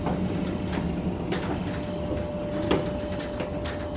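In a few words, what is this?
pool pump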